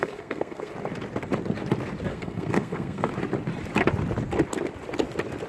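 Wind buffeting the microphone over a busy run of irregular close knocks, clicks and scrapes, with two sharper knocks about four seconds in.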